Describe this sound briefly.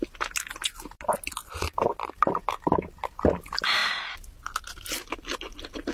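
Close-miked chewing of crispy food: a rapid, dense crackle of small crunches, with a few louder bites.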